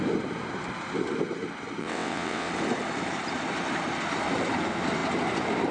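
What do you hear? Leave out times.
Kubota DC-105X combine harvester running while it cuts and threshes rice: a loud, steady mechanical din of engine and machinery.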